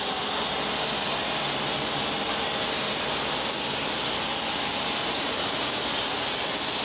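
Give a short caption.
Rotary glass-bottle beer filling machine running: a loud, steady hissing machine noise with no breaks.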